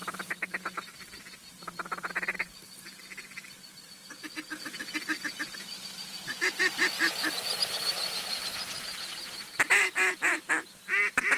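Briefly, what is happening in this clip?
Duck and goose calling: runs of rapid quacks and honks, coming in bursts with short gaps.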